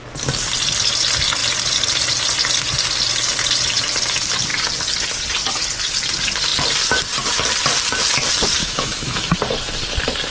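Onion dropped into hot oil in a frying pan starts to sizzle suddenly about half a second in and keeps sizzling steadily. In the second half it is stir-fried, the utensil clacking and scraping against the pan in quick knocks.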